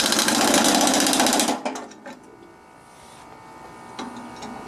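Pneumatic impact wrench hammering rapidly for a little under two seconds as it runs the mower blade bolt tight, then stopping; a few light clicks follow.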